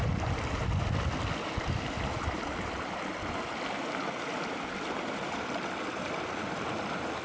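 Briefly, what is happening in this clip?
River water rushing steadily through channels in granite rock.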